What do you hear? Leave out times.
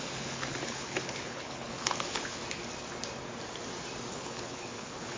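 Plasma cutter hissing as it cuts into the steel of a dump truck bed.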